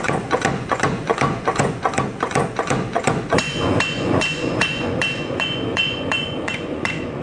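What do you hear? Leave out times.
Air power hammer pounding hot steel in rapid, evenly spaced strokes.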